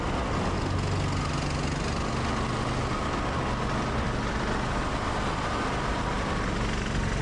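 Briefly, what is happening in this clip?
Standby generator engine running steadily, a loud unbroken drone with a low hum. It runs because a scheduled power cut (load-shedding) has left the street without mains electricity.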